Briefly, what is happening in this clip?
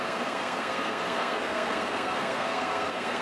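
Restored 5-horsepower Wasino 550 metal lathe running at a steady speed with its chuck spinning freely and no cut: an even mechanical whir with a constant high whine over it.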